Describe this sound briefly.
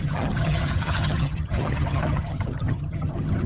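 Wind rumbling on the microphone aboard a small aluminium boat at sea, with water slapping against the hull and scattered short knocks.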